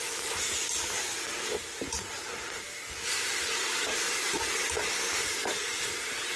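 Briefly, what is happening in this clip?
Squash greens and squash blossoms sizzling in a large aluminium pot while a metal spoon stirs them, scraping and clicking against the pot at irregular moments.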